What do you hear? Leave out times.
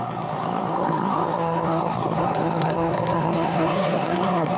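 A steady hum with several even tones.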